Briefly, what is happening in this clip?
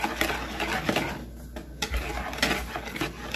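Wire whisk beating flour into cake batter in a plastic bowl: a rapid clicking and scraping of the wires against the bowl, with a couple of brief pauses.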